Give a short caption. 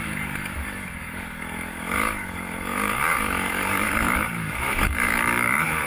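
Dirt bike engine revving up and dropping back again and again, heard from the rider's helmet camera.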